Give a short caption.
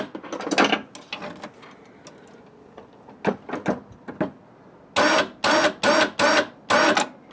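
Newly installed Champion 3000 lb electric winch working, reeling in its steel cable in short on-off bursts.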